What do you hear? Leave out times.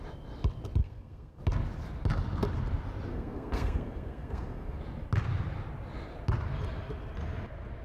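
Basketball bouncing on a hardwood gym floor.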